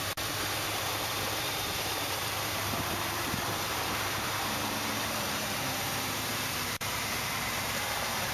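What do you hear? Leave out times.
A 1991 Chevrolet S10 pickup's engine idling steadily and smoothly, purring like a kitten, heard over the open engine bay.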